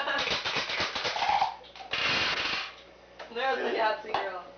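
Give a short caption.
Voices and laughter around a table.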